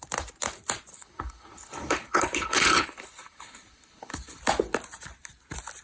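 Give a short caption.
Hands handling a Blu-ray collector's box set in its cardboard slipcase: a run of short scrapes, taps and rustles.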